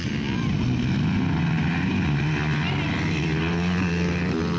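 Dirt bike engines running hard and revving as motocross bikes race along a grass track.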